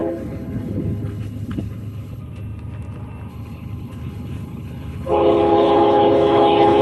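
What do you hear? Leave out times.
Multi-note air horn of a BNSF GE ES44DC diesel locomotive leading a freight train.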